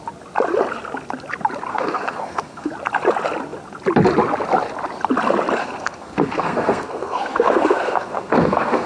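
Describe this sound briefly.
Kayak paddle strokes.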